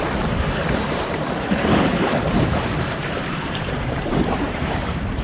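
Wind buffeting the microphone over small waves washing against a concrete seawall: a steady rushing noise with a low rumble, swelling briefly about two seconds in.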